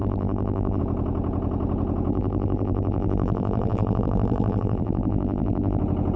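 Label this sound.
tractor engine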